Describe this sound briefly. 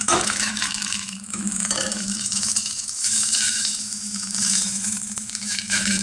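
Batter-coated pumpkin-flower fritters sizzling as they fry in a little oil in a pan, with a metal spatula scraping and clicking against the pan as they are turned.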